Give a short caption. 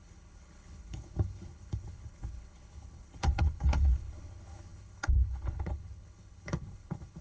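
Handling noises of a GW Instek benchtop function generator: its power cord being plugged into the back and the unit being moved and turned round on the bench, with scattered clicks and knocks and heavy thumps.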